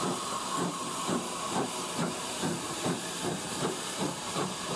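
Steam hissing steadily from the small Fletcher Jennings 0-4-0 tank engine 'Captain Baxter', under a regular soft beat about two and a half times a second.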